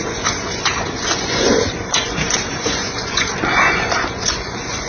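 Oil sizzling steadily on a hot griddle pan, with sharp clicks of metal tongs picking up a pan-fried fertilized egg, and wet mouth sounds of biting and chewing.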